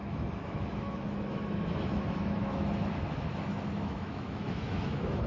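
Transrapid maglev train gliding along its elevated guideway: a steady rushing noise with a low hum, slowly growing louder. The hum drops out about three and a half seconds in.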